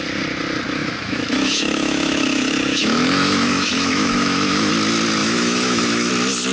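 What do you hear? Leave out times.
Dirt bike engine running under load over sand.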